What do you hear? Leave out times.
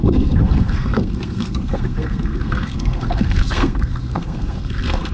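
Open-sea water slapping and splashing against a kayak's hull, with wind buffeting the microphone as a steady low rumble and a few short splashes.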